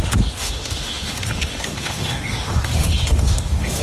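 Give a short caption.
Miniature Schnauzer puppies suckling from their mother: a dense run of small wet clicks and smacks, with a few faint short squeaks.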